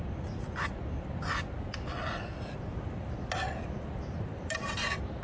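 Metal fork scraping and tapping against a frying pan while ramen noodles are served out of it onto a plate: a handful of short scrapes and clicks spread through, over a low steady background rumble.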